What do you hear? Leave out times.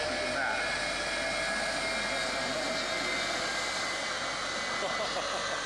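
Jet engine of a jet-powered school bus running with a steady roar and a steady high whine as the bus makes its rolling start.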